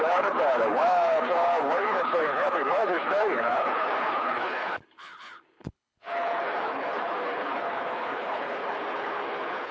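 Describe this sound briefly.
CB radio receiver picking up weak distant transmissions: a garbled voice through static.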